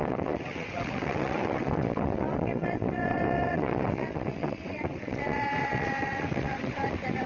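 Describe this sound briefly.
Wind buffeting the microphone and sea waves washing and breaking over rocks, a steady rushing noise, with indistinct voices over it at times.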